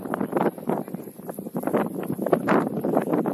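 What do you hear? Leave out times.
Wind buffeting the microphone of a pole-mounted match camera, coming in irregular gusts that rise and fall throughout.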